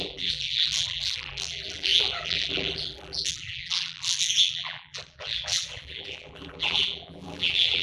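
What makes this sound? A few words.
parrot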